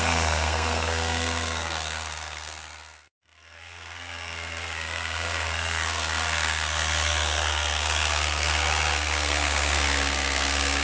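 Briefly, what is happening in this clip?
A 1948 Farmall Cub tractor's four-cylinder flathead engine running at a steady speed as the tractor drives along.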